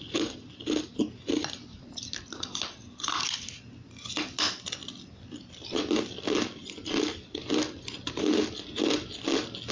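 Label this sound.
ice chewing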